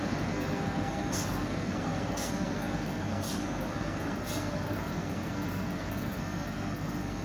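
Intercity train of coaches with an E401 electric locomotive running away from the platform, a steady rumble of wheels on rail slowly fading, with faint ticks about once a second.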